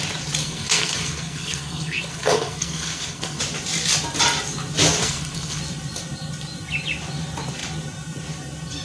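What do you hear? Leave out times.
Raw lungs being handled and dropped into a large metal pot: irregular soft wet slaps and flaps, with a few sharper knocks.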